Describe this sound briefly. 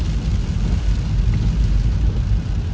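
Car driving on a rain-soaked road, heard from inside the cabin: a steady low rumble of tyres and engine with a hiss from the wet road surface.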